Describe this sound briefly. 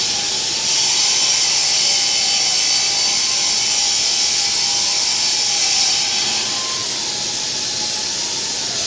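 Granite CNC spindle turning a segmented diamond tool while an abrasive dressing stick is swept against it. A whine rises and falls steadily with the sweep over a constant hiss.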